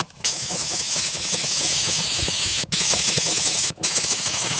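Karcher SC2 steam cleaner jetting steam from its hand-gun nozzle: a steady loud hiss that cuts out for a split second three times, near the start, about three seconds in and about four seconds in, as the trigger is let go and pressed again.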